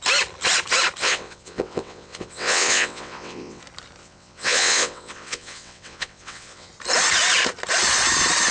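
Cordless drill with a 5/32-inch bit enlarging a hole in a heat pump's sheet-metal panel. It runs in several short trigger bursts, the motor spinning up each time, then a steadier run of about two seconds near the end.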